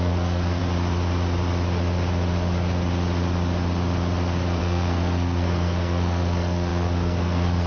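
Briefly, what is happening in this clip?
Cessna 172's piston engine and propeller running steadily in flight: a loud, even, deep hum with a stack of overtones and a rush of air noise over it, unchanging throughout.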